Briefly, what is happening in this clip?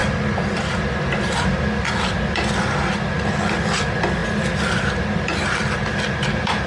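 Wooden spatula stirring and scraping powdered salt and spices around a dry pan as they are lightly roasted.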